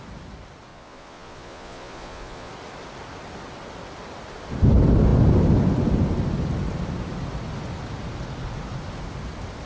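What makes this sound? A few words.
thunder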